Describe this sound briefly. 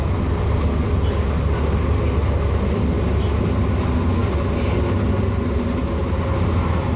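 Cabin running noise of a Vienna U6 Type T1 train travelling at speed: a steady, even rumble of the wheels on the track, heaviest in the low end, with a few faint ticks.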